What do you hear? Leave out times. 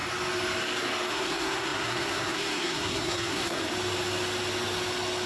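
Canister vacuum cleaner running steadily as it is pushed over the floor: an even rushing noise with a steady hum.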